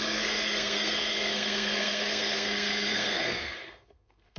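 Personal bullet-style blender running steadily at full speed, blending eggs and cream cheese into a smooth batter; about three and a half seconds in it is switched off and the motor winds down to a stop. A short knock follows near the end.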